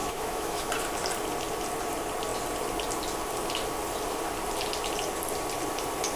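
Hot oil sizzling with mustard seeds, cumin and chana dal frying in it for a tempering: a steady hiss with scattered small pops and crackles, over a faint steady high whine.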